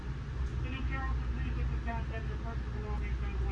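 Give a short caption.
Steady low rumble of an Amtrak Amfleet I coach rolling along the track, heard from inside the car.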